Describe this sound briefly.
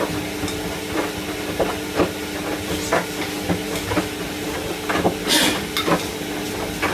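Kitchen tap running with a steady low hum while plastic fan blades are scrubbed under it.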